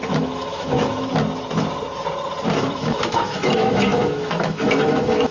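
SINMAG spiral dough mixer running, its hook kneading pretzel dough in the steel bowl. A steady motor hum carries a regular knock and slap of dough about twice a second, with scattered clicks.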